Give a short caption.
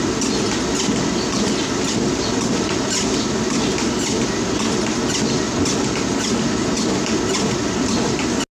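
Motorized treadmill running at walking speed: a steady hum of motor and belt.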